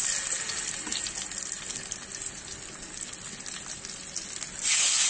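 A masala-marinated chicken quarter sizzling in a little oil on a hot flat griddle pan over a wood fire: a steady frying hiss with small crackles. Near the end the sizzle suddenly becomes much louder and stays loud.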